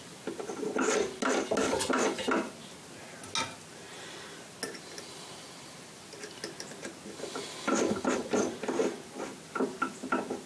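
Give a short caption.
Metal clinks, taps and knocks from hands working at a drill press's chuck and bit over the steel stand.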